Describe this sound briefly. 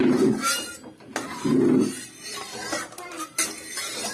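Metal spatula clinking and scraping against a metal karahi while stirring in hot oil.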